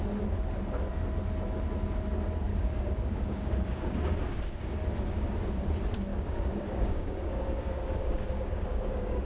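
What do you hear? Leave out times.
Budapest ICS tram running, heard from inside the passenger car: a steady low rumble with rattles and clicks from the wheels over the track.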